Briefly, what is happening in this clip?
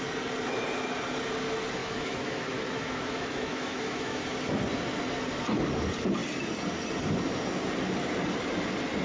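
Mechanical stamping press running a progressive die: a steady machine noise with a few sharp knocks of the die at uneven intervals.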